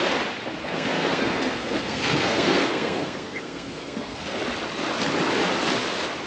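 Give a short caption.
Ocean surf.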